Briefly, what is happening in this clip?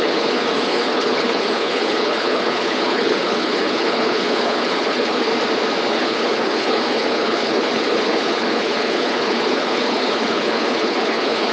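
Steady drone of a city transit bus heard from inside the cabin: engine, running gear and road noise.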